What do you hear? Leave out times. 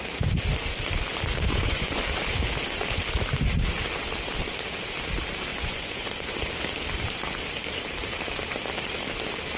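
Steady rain falling on a surface, an even fine hiss with scattered drop ticks.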